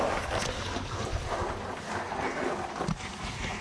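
Rumbling, rustling handling noise on the camera's microphone as the person carrying it crawls and scrambles over wet cave rock, with scuffs of hands and clothing against stone.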